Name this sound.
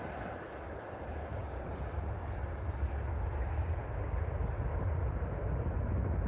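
airplane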